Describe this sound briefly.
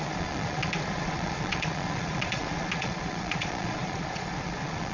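Cisno glass electric kettle heating water just short of its set temperature: faint, irregular ticking and crackling, the clicks coming singly and in quick clusters of two or three.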